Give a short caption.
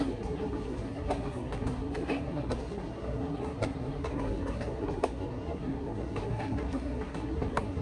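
Passenger train rolling along, wheels clicking over rail joints over a steady rumble, with the steady drone of an ex-Army Baldwin RS-4-TC switcher's 500-horsepower diesel working hard under load as it hauls the eight-car train.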